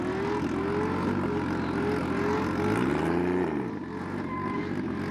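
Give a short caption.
Car engine heard from inside the cabin, held at steady revs.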